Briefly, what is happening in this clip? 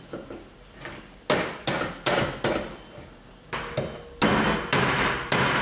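Heavy cleaver chopping through a live lobster's claw joint onto a wooden cutting board: a dozen or more sharp chops and cracks of shell, some in quick runs of three or four.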